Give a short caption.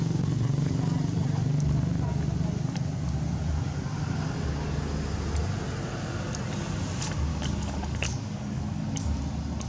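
A steady low rumble, with people's voices in the background too faint to make out and a few scattered clicks.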